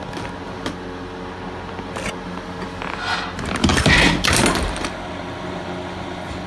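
A gaming chair's reclining backrest is released by its lever and springs upright, giving a loud mechanical clatter of knocks about three and a half seconds in. A steady low hum runs underneath.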